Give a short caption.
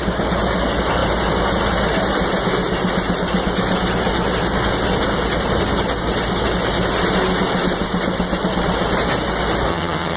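Steam-powered threshing machine running steadily as bundles of oats are pitched into its feeder, a continuous mechanical din that dips briefly a few times.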